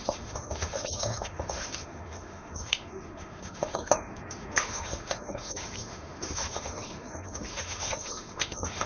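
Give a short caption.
A hand kneading raw chicken pieces with salt and food colouring in a metal bowl: quiet, irregular wet squelching and patting, with scattered small sharp clicks.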